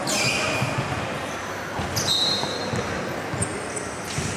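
Game sounds on an indoor basketball court: a basketball bouncing on the wooden floor amid the steady noise of players and spectators in a large, echoing hall. Two short high squeaks stand out, one about a third of a second in and one around two seconds in.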